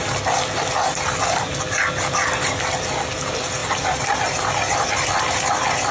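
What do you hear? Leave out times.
A wooden spoon and a whisk stirring and scraping thick, simmering saag in a metal pot, in long stretches of scraping and bubbling over a steady hum.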